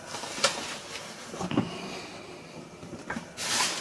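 Handling noises of an unboxing: a few light knocks and taps as a foam model-aircraft wing is set down, then a brief rustle near the end as a hand reaches into the cardboard box.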